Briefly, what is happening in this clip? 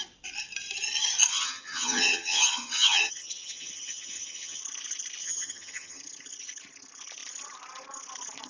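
Steel knife blade scraping across a brick used as a sharpening stone. First come several separate gritty strokes.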